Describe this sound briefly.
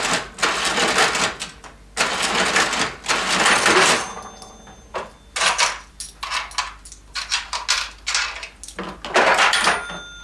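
A 1969 keyboard-operated supermarket cash register being rung up again and again: keys struck, the mechanism clattering as it prints a ticket, the cash drawer opening with a ring of its bell, change handled and the drawer shut. Bursts of mechanical clatter come in clusters with short pauses between them, and a bell tone rings on after some of them.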